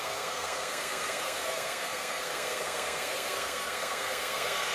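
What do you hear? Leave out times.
Hair dryer running steadily.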